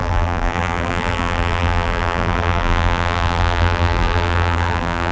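Road traffic: a vehicle passing along the street, its tyre and engine noise swelling to a peak about two and a half seconds in and then easing off, over a low rumble that drops away near the end.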